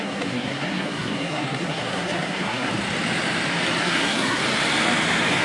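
Steady road-traffic noise from vehicles at an airport kerbside, swelling a little in the second half as if a vehicle passes.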